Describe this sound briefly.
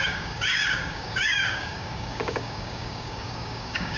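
Red junglefowl hen calling: a few scattered single calls.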